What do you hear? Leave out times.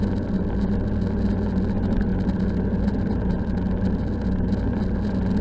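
Snowmobile engine running steadily at trail speed.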